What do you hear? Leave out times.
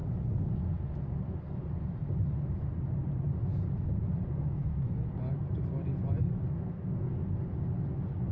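Steady road and engine noise heard inside a car's cabin at highway speed on wet pavement, a constant low rumble.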